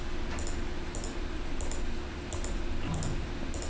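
A computer mouse clicking over and over, each click a quick press-and-release pair, about once or twice a second. It is stepping a chart's bar replay forward one candle at a time. A faint steady hum lies underneath.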